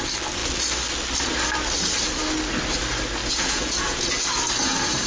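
A spatula stirs and scrapes a dry farofa of flaked corn flour, walnuts and raisins around a pot as it toasts over low heat. Irregular scrapes and rustles of the flakes sound over a steady hiss.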